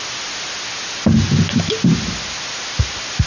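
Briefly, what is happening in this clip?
Close-miked drinking and eating noises.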